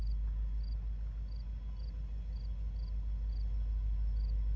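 Norfolk Southern diesel freight locomotive approaching at a crawl, its engine giving a steady low rumble. An insect chirps over it at an even pace, about twice a second.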